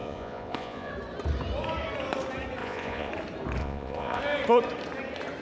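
Badminton rally: a few sharp racket strikes on the shuttlecock and low thuds of footwork on the court mat. Near the end comes one brief, loud, high-pitched squeal as the point ends, with faint hall chatter underneath.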